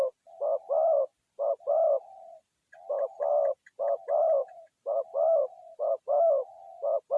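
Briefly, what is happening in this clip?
Spotted dove cooing.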